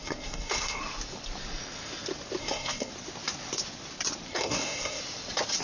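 Irregular sharp clicks and knocks from an ice-fishing rod and reel being worked while playing a large lake trout, with two louder knocks about half a second in and past the middle.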